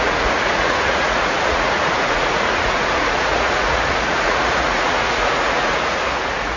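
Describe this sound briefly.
Steady, even rushing noise of an outdoor scene.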